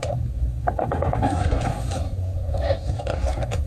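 Hands handling a large hardcover picture book while a page is turned: faint paper rustling, with a quick run of small clicks and taps about a second in.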